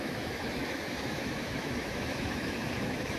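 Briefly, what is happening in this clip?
Surf breaking and washing up a sandy beach, with a steady low rumble of wind.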